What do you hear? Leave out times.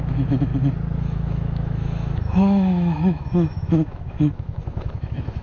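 Small motor scooter engine running at low road speed, with a person's voice heard over it at times.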